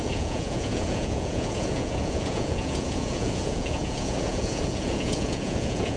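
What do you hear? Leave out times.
BR Standard Class 9F 2-10-0 steam locomotive running along the line, heard as a steady heavy rumble through wind buffeting a camera mounted on its side.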